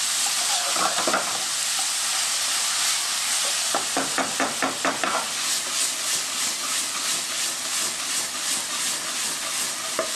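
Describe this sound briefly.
Chopped onion, carrot and meat sizzling in a hot non-stick wok over a gas flame, stirred with a wooden ladle that scrapes and taps the pan in quick runs of ticks.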